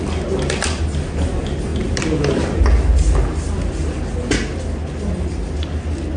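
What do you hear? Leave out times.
Small-room ambience with faint background voices, a steady low rumble and a few sharp clicks or taps.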